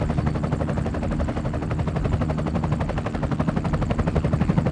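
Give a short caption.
Engine of a small off-road vehicle running steadily at a rapid, even pulse as it drives along a dirt track.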